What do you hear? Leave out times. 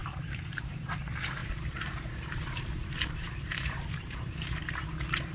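Water buffalo grazing, tearing off grass and chewing it in irregular crisp crunches.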